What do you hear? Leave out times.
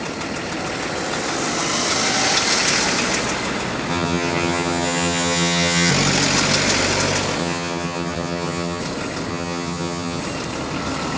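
A car engine runs at a steady low hum, heard from inside the cabin.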